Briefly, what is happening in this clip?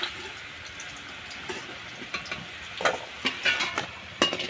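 Potatoes sizzling in hot oil in an aluminium kadai as they are lifted out with a metal slotted spoon, with a steady hiss and several sharp clinks of the spoon against the pans.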